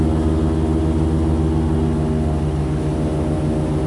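Airboat's engine and large air propeller running at a steady cruising speed, an even, unbroken drone as the boat moves along the water.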